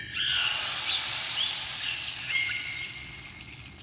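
Hot tarka of oil and fried garlic hitting a pot of chana dal and sizzling. The sizzle starts suddenly about half a second in and slowly dies down.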